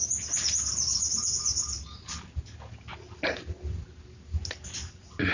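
Birds chirping in a fast, high twitter for the first two seconds, with scattered faint clicks afterwards. One short, loud sound comes near the end.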